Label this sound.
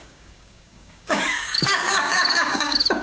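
laughter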